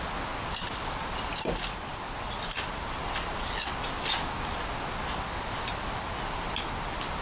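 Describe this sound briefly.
Light clinks and taps of tableware and chopsticks on a wooden dining table.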